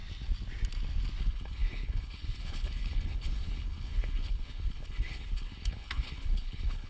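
Trek 29er mountain bike rolling down leaf-covered dirt singletrack, heard from a camera mounted on the bike or rider: a constant low rumble of wind and trail vibration, the hiss of tyres over dry leaves, and frequent light clicks and rattles from the bike over bumps.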